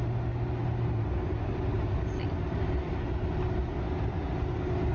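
Steady road and engine noise inside the cabin of a moving vehicle, a constant low hum.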